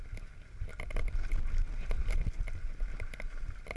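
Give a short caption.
Specialized Enduro Comp 29 mountain bike riding fast down a rough dirt trail: a steady low rumble of tyres and air rush on the camera mic, with many sharp knocks and rattles as the bike hits roots and rocks.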